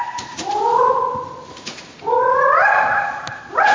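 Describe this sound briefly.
Half-Arabian colt whinnying.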